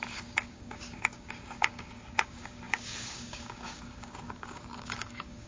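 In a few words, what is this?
screwdriver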